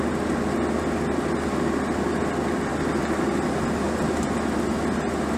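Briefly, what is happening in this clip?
Car driving at steady speed, heard from inside the cabin: engine and tyre noise as an even hum.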